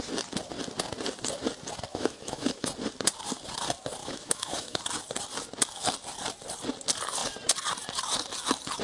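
Close-miked chewing and crunching of powdery freezer frost: a dense, irregular run of crisp crackles, with a metal spoon scooping through the frost in a steel bowl.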